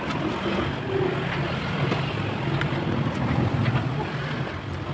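Steady low engine rumble of street traffic, with a few faint clicks of a spoon and chopsticks.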